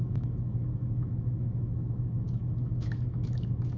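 A small plastic soap-dispenser-style hand pump being pressed, giving several quick clicks and wet squelches in the second half as it draws water up through saturated sand. A steady low hum runs underneath.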